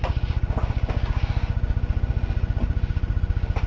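Steady low machine hum that pulses rapidly and evenly, with a few faint knocks and clicks.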